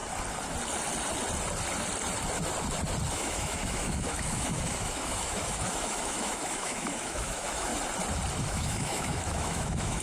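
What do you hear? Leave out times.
Small waves washing over a shallow, rocky shoreline, giving a steady rush of water.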